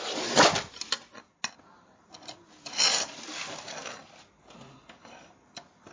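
Hand tin snips cutting a V-notch into thin sheet metal: two rough crunching, rattling bursts as the blades shear and the sheet shakes, the first and louder one about half a second in, with sharp clicks of the snip jaws between the cuts.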